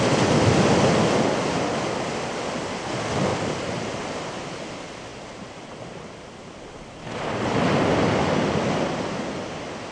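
A loud rushing noise that swells about half a second in, eases, swells again near the end, and then cuts off suddenly.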